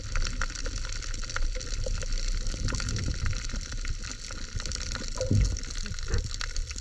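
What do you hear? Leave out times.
Water noise around an underwater camera: a steady rushing wash with a low rumble.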